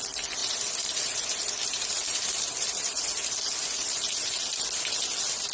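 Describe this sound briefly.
Light rain falling: a steady hiss dotted with many small drop ticks.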